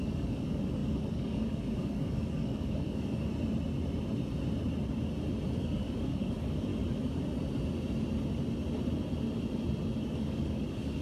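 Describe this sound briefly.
MD-88's rear-mounted Pratt & Whitney JT8D turbofan engines heard from inside the cabin: a loud, steady rumble with a high engine whine on top.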